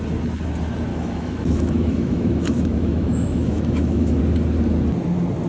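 Steady low electrical hum of supermarket refrigerated display cases. It grows louder about one and a half seconds in and changes to a higher steady tone near the end.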